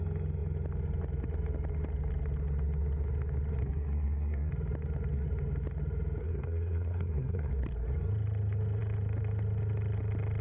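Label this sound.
motorcycle engine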